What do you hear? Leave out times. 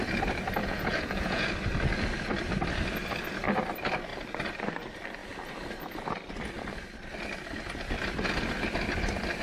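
Mountain bike riding down a rocky dirt trail: tyres running over dirt and rock, with the bike rattling and knocking over bumps throughout.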